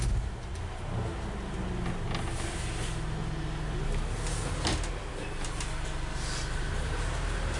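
Bus diesel engine pulling away and running under load, heard from inside the bus, with a few sharp knocks and rattles from the bodywork.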